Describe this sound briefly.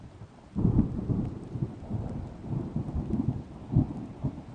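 Thunder rumbling.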